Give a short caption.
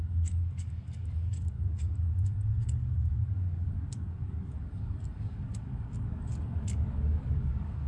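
Small metallic clinks and jingles of a steel hose clamp being handled and fitted around a car's exhaust tailpipe.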